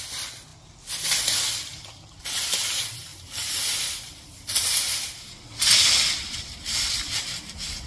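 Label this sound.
rake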